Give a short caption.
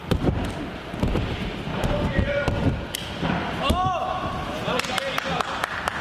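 Bare feet running and rebounding on an inflatable airtrack, a quick series of dull thuds from take-offs and landings during a tumbling run of flips.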